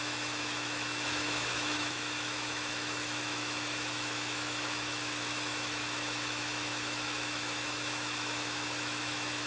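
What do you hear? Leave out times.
Electric hair dryer running steadily: an even rush of blown air with a constant motor hum and a thin high whine.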